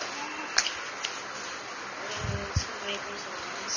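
Cardboard jigsaw pieces being handled on a glass tabletop: a sharp click about a second in, a softer click just after, and a few low thumps near the middle as pieces are set down and pressed into place.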